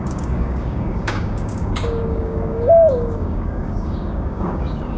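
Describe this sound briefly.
A dove cooing in three groups of calls, each with one note that swings up sharply among short level coos.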